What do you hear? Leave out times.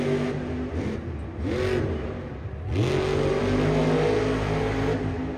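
Monster truck's supercharged V8 engine revving in repeated surges, rising and falling in pitch.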